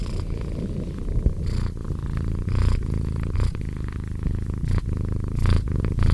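Persian cat purring loudly, a low rumbling purr that swells and eases with each breath.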